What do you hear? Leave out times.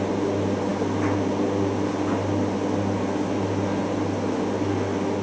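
Primus FX105 commercial washing machine turning a duvet in its drum during the final rinse: a steady motor hum that stays even throughout, with faint clicks from the tumbling load.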